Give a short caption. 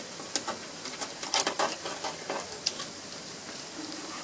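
A kitten's paws and claws scratching and tapping on carpet and against a wooden door as it pounces and paws at it: a run of irregular light scrapes and clicks.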